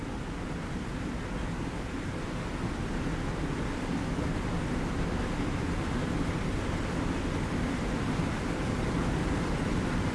Pačkėnai, Lithuania, water pipe
soothing drone of water pipe